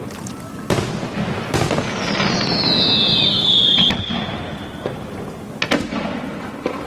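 Aerial fireworks bursting: a series of sharp bangs, with a whistle that slides down in pitch for a couple of seconds midway.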